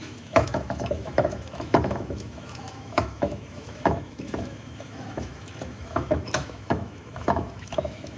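Kitchen tongs clacking and knocking against a nonstick skillet while tossing chicken and spinach in sauce: irregular sharp clicks, about one or two a second, starting about half a second in.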